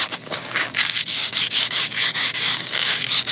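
Sandpaper rubbing back and forth along a quarter-inch wooden dowel, hand-sanding it to smooth the rough edges left by rotary-tool roughing. The strokes are quick and regular, about four a second.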